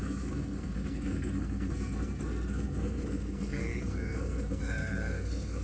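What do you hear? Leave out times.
Built LS V8 with a 76 mm turbocharger, in a Buick G-body, idling steadily.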